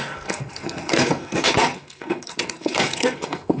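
Paper gift wrapping crinkling and rustling in hands as a present is unwrapped, in a few short crinkles about a second in, near two seconds and around three seconds.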